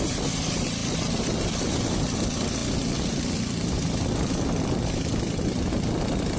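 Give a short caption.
Boat engine running steadily at speed, with wind and water rushing past.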